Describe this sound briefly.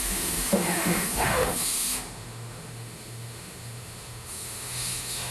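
Flood coolant hissing from the nozzles of a CNC milling center onto the aluminum part as it is milled. After a low steady machine hum.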